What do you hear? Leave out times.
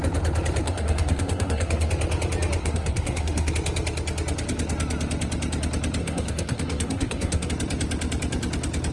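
Single-cylinder stationary diesel engine driving a wooden river boat, running steadily with a rapid, even beat.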